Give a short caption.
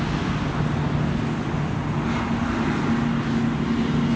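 Boeing 777-300ER's twin GE90-115B turbofan engines on landing approach.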